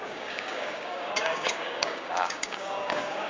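Echoing ambience of a large indoor sports hall: background voices over a steady din, with scattered sharp knocks and thuds.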